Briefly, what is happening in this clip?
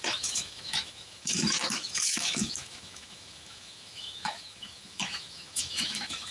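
Footsteps crunching through dry leaf litter and dead reed stems.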